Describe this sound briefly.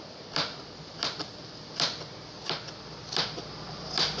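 Kitchen knife dicing cucumber into small cubes on a cutting board.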